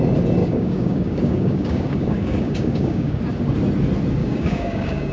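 Hong Kong double-decker electric tram running along street track, heard from the upper deck: a steady rumble with scattered clicks from the wheels on the rails, and a thin high whine at the start and again near the end.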